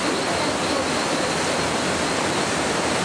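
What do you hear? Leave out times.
Steady rush of a fast-flowing stream over rocks.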